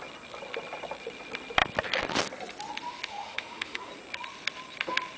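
Dwarf hamster moving about in its plastic cage: scattered sharp clicks and scratches on plastic, with a louder scraping rustle a little past one and a half seconds in. A faint wavering tone runs through the second half.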